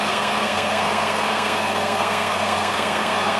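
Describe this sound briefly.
Rostselmash Torum 780 combine harvester running while harvesting wheat.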